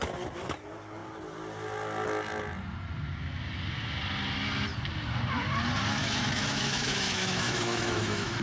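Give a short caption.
Nissan S13 drift car's RB25DET turbocharged straight-six revving hard, its pitch repeatedly rising and falling, with tyres squealing as the car slides sideways. Several short drift passes cut one after another.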